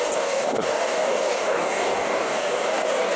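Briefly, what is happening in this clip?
Longboard wheels rolling steadily over pavement.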